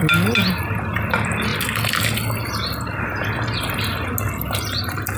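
A serving spoon scooping thin chile pasilla sauce from a clay cazuela and pouring it onto a plate, with liquid dripping and splashing. A few sharp clicks of the spoon against the pot and plate come in the first second and a half.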